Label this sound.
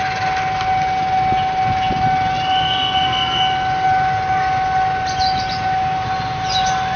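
train horn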